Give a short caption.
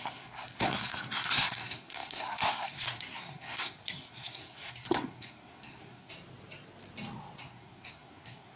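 Hands rummaging in a small cardboard gift box and pulling out a coiled charging cable.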